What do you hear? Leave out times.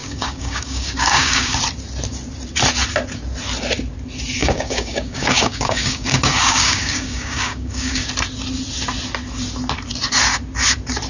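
Paper and card pages of a handmade junk journal rustling and scraping as they are turned and pulled from pockets: soft, irregular rustles.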